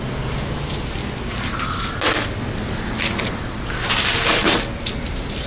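Loose coins, pennies among them, clinking in scattered small clicks as they are counted out into a cupped hand.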